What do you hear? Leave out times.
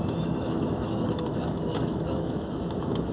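Steady engine and road noise from a moving vehicle heard from inside, running at about 60 km/h over a rough, badly surfaced road, with an occasional brief knock or rattle.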